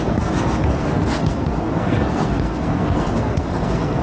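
Chalk tapping and scratching on a blackboard as a formula is written: a run of short, irregular clicks over steady background hiss.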